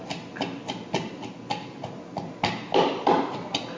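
Wooden pestle pounding garlic cloves in a wooden mortar (a Puerto Rican pilón): a steady run of short knocks, about three or four a second, with two louder strikes about three seconds in.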